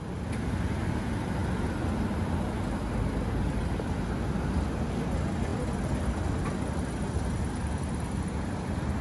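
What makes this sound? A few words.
car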